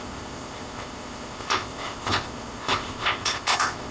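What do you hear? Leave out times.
Light metallic clicks and clinks in irregular clusters, from a hand tool working the screws that hold a wooden table's legs while they are tightened.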